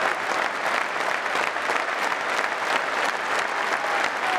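Stadium crowd of football supporters applauding: dense, steady clapping from thousands of hands.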